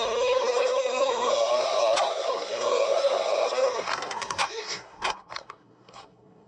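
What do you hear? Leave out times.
FPV drone's electric motors and propellers whining, the pitch wavering with the throttle.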